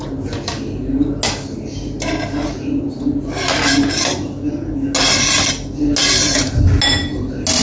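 A kitchen knife cutting and scraping on a plastic cutting board as diced tomato is scraped off into a glass bowl: separate taps and short scrapes, then a sharp ringing clink about six and a half seconds in and a few clicks near the end.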